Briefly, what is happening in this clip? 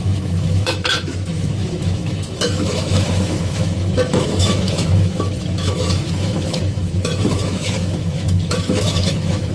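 A spoon stirring chicken korma in an aluminium pot, scraping through the thick curry as it fries and sizzles, with sharp knocks of the spoon against the pot.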